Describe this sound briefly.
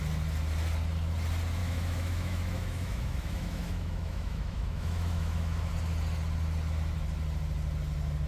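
Truck engine running while driving, heard from inside the cab as a loud, steady low drone with the truck laden with a ton of steel.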